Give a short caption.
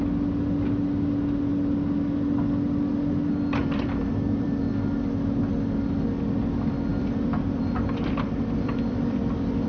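Excavator's diesel engine running steadily while digging.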